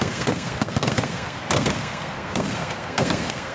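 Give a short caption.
Kerala temple-festival firecrackers (vedikkettu) going off at ground level in a very loud, dense crackle, so rapid that the bangs merge into one unbroken din.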